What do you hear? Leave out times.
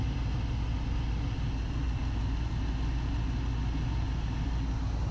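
Lennox G51MP gas furnace with its cabinet open, its blower and draft inducer motors running in a steady low hum and rush of air that does not change. The pressure switch has just opened, so the burners have dropped out while the fans keep running.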